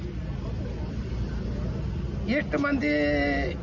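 Low, steady rumble of a road vehicle going by outdoors, heard under a pause in a man's speech. He resumes about two and a half seconds in, drawing out one long vowel.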